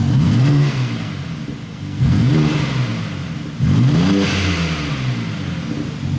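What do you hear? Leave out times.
BMW M3 Competition Touring (G81) twin-turbo straight-six idling at a standstill and revved in three short blips, each rising and falling back, with its exhaust flaps closed because the ASR CB2 flap module is inactive.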